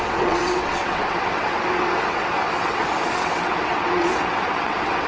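Scania G490 timber truck's 13-litre six-cylinder diesel running to drive the hydraulics of its loader crane as the crane slews and swings its grapple. A steady, even rush of noise with short faint whines coming and going.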